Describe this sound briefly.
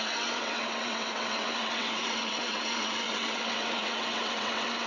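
ORPAT mixer grinder running with its steel jar loaded.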